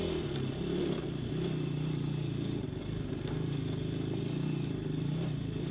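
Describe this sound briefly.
ATV engine running at low speed as the quad crawls along a rough dirt trail, its pitch rising and falling with the throttle.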